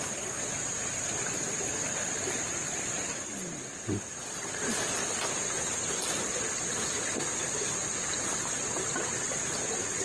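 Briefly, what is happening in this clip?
Steady rush of flowing river water under a steady high hum.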